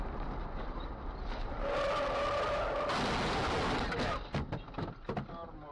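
Road noise in a moving car. About two seconds in, a loud held screech with a steady pitch begins. After a second it turns into a loud rushing noise that lasts over a second, and then come a few sharp knocks, typical of a car skidding on the road.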